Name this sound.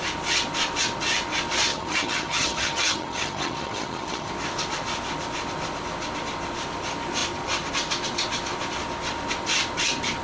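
paint brush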